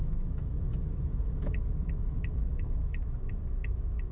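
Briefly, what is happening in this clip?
Car interior noise while driving slowly on wet streets.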